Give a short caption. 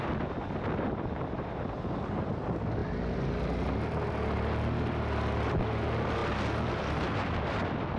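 Car engine and road noise under heavy wind buffeting on the microphone; the engine's pitch climbs several times, dropping back between climbs, as the car accelerates through the gears.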